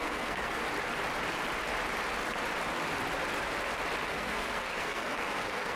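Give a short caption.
A large concert audience applauding steadily, a dense, even clatter of many hands.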